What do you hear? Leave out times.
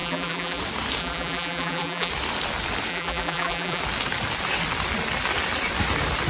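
Steady rain falling on wet stone paving: an even hiss.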